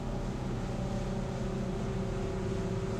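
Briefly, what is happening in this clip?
Outboard engine running steadily at cruising speed as the boat runs across open water, with wind and water rushing past.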